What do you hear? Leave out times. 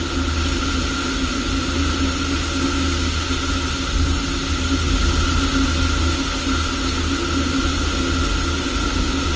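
Steady hiss of heavy storm rain, with wind gusting on the microphone as an uneven low rumble.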